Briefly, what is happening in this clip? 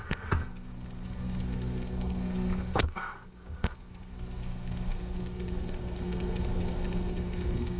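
Handling noise from an air rifle and its clip-on scope camera: scattered clicks, knocks and rubbing as the rifle is swung onto the target.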